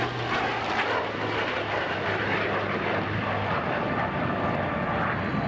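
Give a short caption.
Formation flypast of an F-35 Lightning II jet with two piston-engine warbirds, a P-51 Mustang and a Spitfire. It is heard as loud, steady engine noise with a low propeller-engine drone underneath.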